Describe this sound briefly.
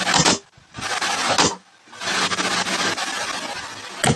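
Hand chisel cutting into charred shou sugi ban wood.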